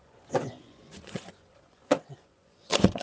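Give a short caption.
Scattered short rustles and knocks as snack packets are handled by hand and put into a plastic bag.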